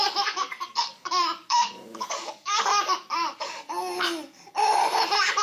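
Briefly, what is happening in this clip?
A baby laughing hard in quick, repeated bursts, the laughs rising and falling in pitch.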